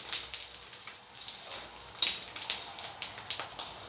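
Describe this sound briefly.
Small squid deep-frying in hot oil in a wok: a steady sizzle broken by frequent sharp, irregular pops and crackles.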